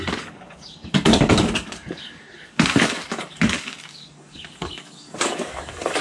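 Rubber pails knocked upside down to free frozen blocks of ice into a cardboard box: a heavy thump a little over half a second in, then two sharp knocks around two and a half to three and a half seconds in. Near the end, the ice blocks scrape and bump as they slide out of the box into a plastic cooler.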